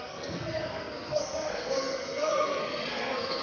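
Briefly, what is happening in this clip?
A basketball bouncing on a hardwood gym floor during a game, with voices of players and spectators echoing in a large hall.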